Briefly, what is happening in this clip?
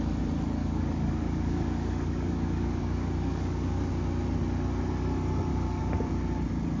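ATV engine running steadily while riding, its pitch stepping up and down a few times with the throttle, over a constant rush of wind and tyre noise.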